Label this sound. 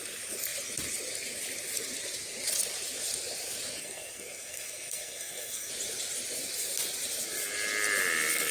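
cow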